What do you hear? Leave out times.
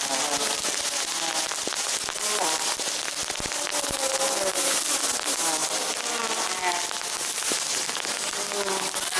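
Heavy rain falling on a wet road, a steady hiss with many sharp taps of drops striking close by.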